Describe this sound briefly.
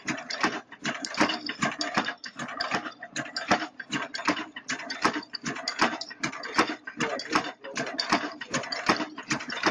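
Automatic strapping wire-buckle forming machine running.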